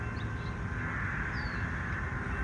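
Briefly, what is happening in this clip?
Distant BNSF freight train approaching: the faint, steady hum of its diesel locomotives.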